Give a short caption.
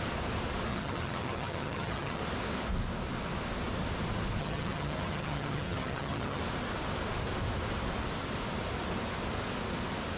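Heavy rain pouring steadily, a constant even wash of noise.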